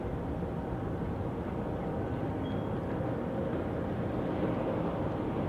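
Steady low rumble of vessel engines, with a few faint steady tones running through it.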